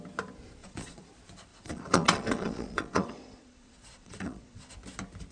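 Metal tool clinking against a sink strainer's lock nut as it is tightened from under the sink: a scattered series of sharp clicks, some followed by a short metallic ring.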